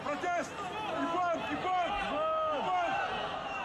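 Many voices calling and talking over one another in a large sports arena crowd, several at once, with no single clear speaker.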